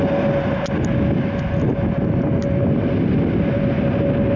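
Airbus A321LR jet airliner touching down on a wet runway: a steady engine rumble with a constant whine held over it.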